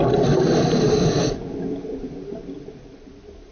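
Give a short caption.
Scuba diver breathing through a regulator underwater.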